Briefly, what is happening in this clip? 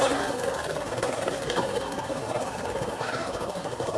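Motor vehicle engine running steadily with a fast, rough pulse.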